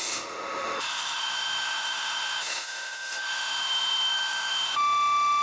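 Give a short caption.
Stick welding: the arc crackles and sizzles as a flux-coated rod burns into steel held in a vise.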